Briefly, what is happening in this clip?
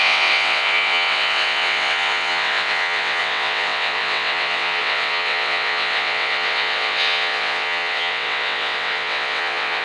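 HO scale model diesel locomotive running on the layout: a steady hum and whine from its motor and wheels rolling on the track.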